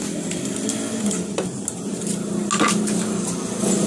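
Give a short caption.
A few sharp clicks and knocks as the stripped metal housing of an old electric hand planer is handled and cleaned with a brush.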